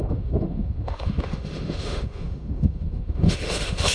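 Wind buffeting a camera microphone, with a heavy low rumble and irregular knocks and rustles from the camera being handled and moved. Bursts of hiss come through in the middle and again near the end.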